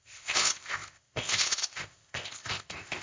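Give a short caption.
Slime pressed and squished by hand against a hard surface, its trapped air bubbles popping in rapid crackly bursts, with short pauses between presses.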